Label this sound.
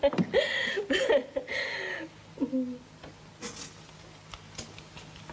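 laughter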